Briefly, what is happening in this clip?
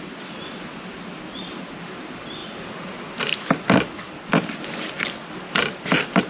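Pieces of raw meat being handled and set down on a wooden cutting board.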